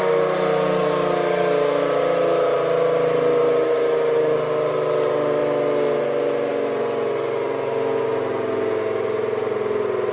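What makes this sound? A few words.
warning siren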